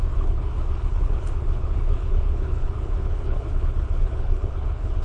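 Steady low rumble and hum inside an Amtrak Superliner sleeping car, with a few faint clicks near the end.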